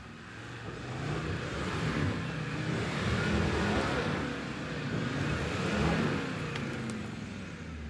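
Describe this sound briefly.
Land Rover turbo-diesel 4x4 engine revving hard in repeated bursts as it claws up a steep muddy slope, the revs climbing and dropping again and again.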